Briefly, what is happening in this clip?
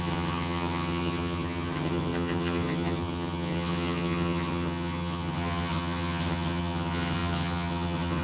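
Yamaha WR250F dirt bike's 250 cc four-stroke single-cylinder engine running under way, its revs rising and falling again and again as the rider accelerates, shifts and backs off.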